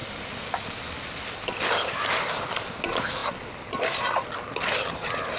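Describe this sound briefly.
Steady low sizzle of a curry frying in a metal kadai.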